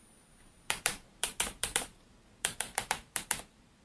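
Keystrokes on a wireless mini keyboard typing out a command: about a dozen sharp key clicks in two quick runs, the first starting about a second in.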